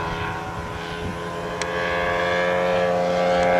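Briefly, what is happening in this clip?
Radio-controlled scale warbird model airplane flying overhead, its engine droning and wavering up and down in pitch as it passes and the throttle changes.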